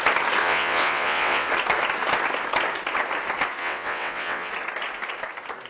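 Audience applauding: many hands clapping in a dense patter that slowly thins and quietens toward the end.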